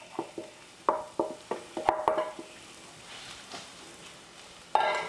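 Breadcrumbs poured from a stainless steel bowl into a skillet of onions frying in butter, the bowl knocking several times against the pan with short ringing taps, then stirred with a wooden spatula over a faint sizzle.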